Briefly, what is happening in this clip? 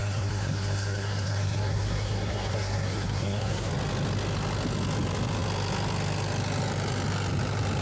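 Mahindra tractor's diesel engine running under load while it drives a rotavator through the soil: a steady, loud low drone.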